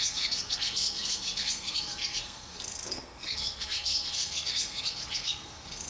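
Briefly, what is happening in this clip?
Barn swallows twittering.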